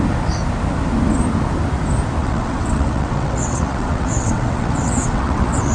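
A small bird chirping in short, high notes about once a second, over a steady low rumble.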